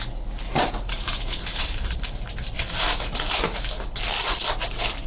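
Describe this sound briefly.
Cardboard card boxes being handled.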